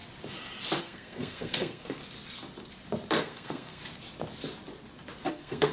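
A series of soft, scattered knocks and clicks, a handful spread over several seconds, like objects being handled and someone shifting at a table.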